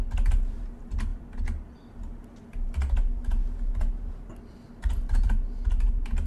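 Typing on a computer keyboard: three short runs of keystrokes with brief pauses between them.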